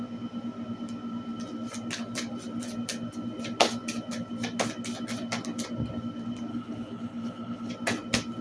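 A deck of zodiac cards being shuffled by hand: irregular soft clicks and flicks as the cards slide and tap against each other, over a steady low hum.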